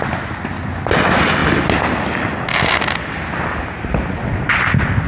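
Fireworks going off in the distance: four sharp bangs, irregularly spaced about a second or more apart, with two brief crackling hisses between them.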